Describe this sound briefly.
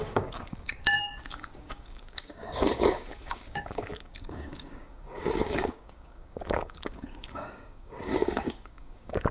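Close-miked eating of boiled dumplings.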